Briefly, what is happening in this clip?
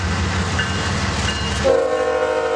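Diesel locomotive's multi-chime air horn blowing the grade-crossing signal: two long blasts, a short one.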